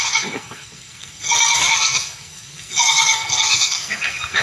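Goats bleating: a run of high-pitched bleats, each about half a second long and spaced a second or so apart.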